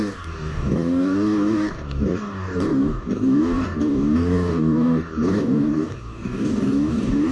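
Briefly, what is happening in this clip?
Two-stroke Yamaha dirt bike engine being ridden hard, revving up and falling back again and again as the throttle is opened and closed through the gears, with a few brief drops in loudness along the way.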